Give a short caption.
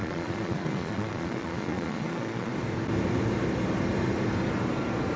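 Steady machinery drone of a ship's air-conditioning refrigeration compressor running, with a few faint steady tones in it.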